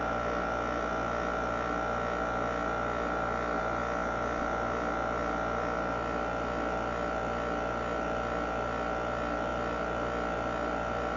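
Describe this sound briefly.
Mastercool 69110 refrigerant recovery machine running steadily as its compressor draws refrigerant out of a car's A/C system: a constant hum with an even, rapid throb underneath.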